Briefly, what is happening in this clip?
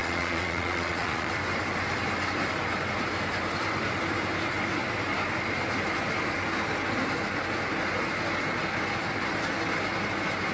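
Small rice milling machine running steadily under load: an even, loud machine noise with a constant high-pitched whine and a steady low hum.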